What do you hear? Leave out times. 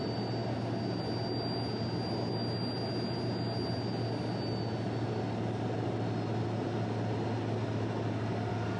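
Steady cabin noise of a Cirrus Vision Jet in flight: its single Williams FJ33 turbofan and the rush of air make a constant drone with a strong low hum. A faint high whine comes and goes over it.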